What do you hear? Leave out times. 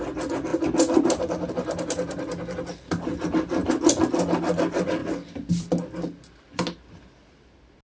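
Hand leather roller pressed and rolled back and forth over leather, a rubbing, scratchy sound in repeated strokes.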